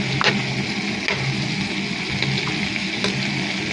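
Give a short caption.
Raw chicken pieces sizzling in a little oil in a steel wok, a steady hiss broken by a handful of sharp pops. The chicken is being sautéed through, still red inside and giving up its juices, before any broth goes in.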